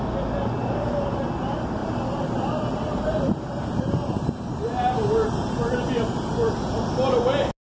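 Indistinct voices of workers talking over a steady bed of outdoor site and traffic noise. All sound cuts off suddenly near the end.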